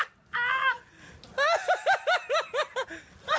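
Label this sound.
laughter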